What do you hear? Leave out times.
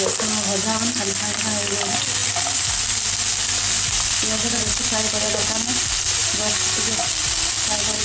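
Chopped green chillies, onions and ridge gourd frying and sizzling in hot oil in a nonstick pan, stirred with a steel spatula that scrapes and clicks against the pan.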